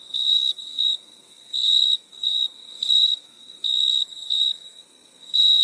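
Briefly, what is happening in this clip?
Cricket chirping.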